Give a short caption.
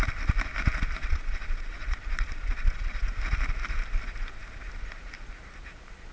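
Wind rumble and jostling knocks on a GoPro strapped to a walking dog's back, the camera bumping irregularly with its steps.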